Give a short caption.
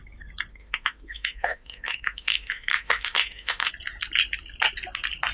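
Cat chewing bites of diced cucumber and tomato from a taco, close-miked: a dense run of quick mouth clicks and chewing noises.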